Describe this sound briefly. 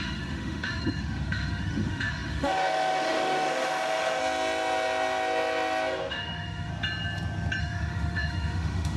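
BNSF freight train's diesel locomotives approaching and passing at a grade crossing, a bell ringing steadily the whole time. The locomotive horn sounds three short times.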